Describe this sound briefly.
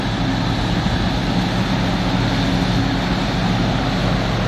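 Low, steady drone of a 165 m chemical tanker's engine as the ship passes close by, over an even hiss of water from its bow wave and wind.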